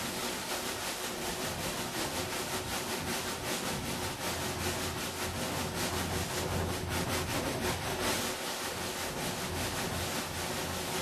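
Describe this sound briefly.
Sand being sifted through a hanging wire-mesh sieve shaken rapidly back and forth: a steady hiss of sand grains rubbing over and falling through the mesh.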